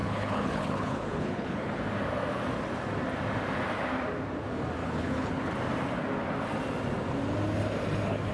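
City street traffic heard from a moving open golf cart: a steady rush of road noise with the engine hum of nearby cars, swelling as a vehicle passes about three and a half to four and a half seconds in.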